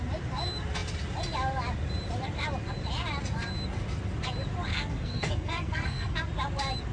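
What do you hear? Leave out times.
Busy road traffic, mostly motorbikes, giving a steady low rumble.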